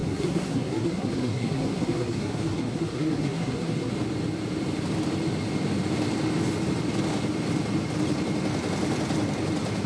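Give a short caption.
Steady cabin rumble of a Boeing 777-300ER rolling along the runway after landing, heard from inside the cabin: the GE90-115B engines hum with a few steady tones over the noise of the wheels and airflow.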